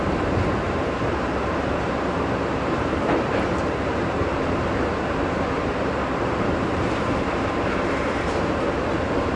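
Running noise heard inside a moving NO.DO.KA diesel railcar: a steady rumble of wheels on rail and the diesel engine, with one sharp knock about three seconds in.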